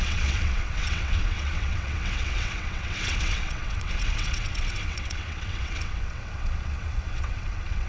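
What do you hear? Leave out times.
A car driving slowly along a paved road, heard from just outside the car by its front wheel: a steady low rumble of tyres and wind buffeting the microphone, with a hiss that swells and fades.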